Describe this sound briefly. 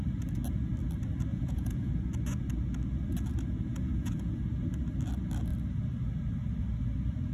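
Steady low rumble of a jet airliner's cabin in flight, the engines and airflow heard through the fuselage from a window seat.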